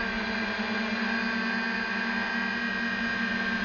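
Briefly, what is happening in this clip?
DJI F550 hexacopter's six electric motors and propellers whirring steadily in flight, heard from a camera mounted on the frame.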